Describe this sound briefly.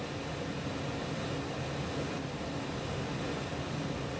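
York gas furnace running on a heating cycle, burners lit with the inducer motor and main blower going: a steady rushing hum.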